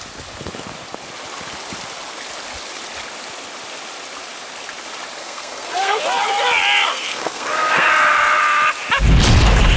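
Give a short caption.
Water running down the inside of an enclosed water slide tube, a steady rushing hiss.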